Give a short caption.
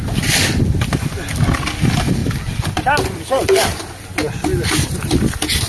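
A person's voice over a low outdoor rumble, with scattered knocks from block-laying work as a mortar bucket is handled on a cement-block wall.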